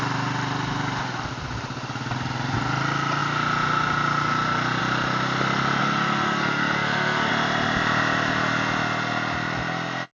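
Small motorcycle engine running steadily while the bike and its loaded cargo trailer are pushed up a muddy slope. The sound cuts off suddenly near the end.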